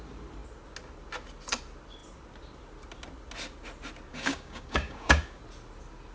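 Hard plastic clicks and clacks of a Nespresso capsule machine being handled as a capsule is loaded, the lever worked by hand; a handful of scattered clicks, with the loudest clack about five seconds in.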